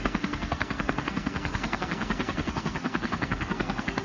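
Bell V-280 Valor tiltrotor's proprotors beating in a low hover, a rapid, even thumping over a steady rumble.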